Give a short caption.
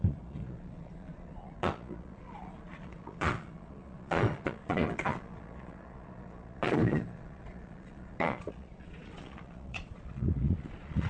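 Split firewood blocks knocking and clunking together as they are lifted off a stacked woodpile: about ten sharp wooden knocks at irregular intervals.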